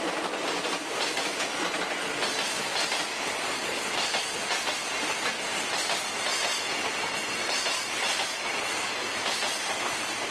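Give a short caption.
Freight train's container flat wagons rolling past, a steady wheel-on-rail rumble with repeated clacks as the wheels cross rail joints.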